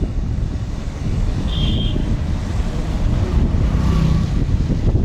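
Wind buffeting the microphone of a moving motorbike, over a steady rumble of traffic, with a brief high beep about two seconds in.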